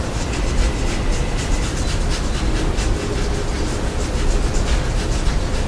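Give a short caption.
Small paintbrush stroking back and forth over a spray-painted model roof panel, a faint repeated scratchy brushing as paint goes on in a light coat.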